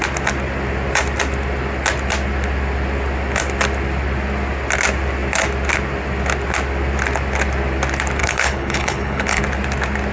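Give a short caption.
3x3 Rubik's cube being turned by hand during a speed solve: irregular plastic clicks and clacks as the layers snap round, often in quick clusters.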